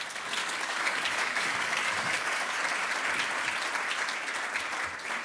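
Audience applauding, starting right away and dying away near the end.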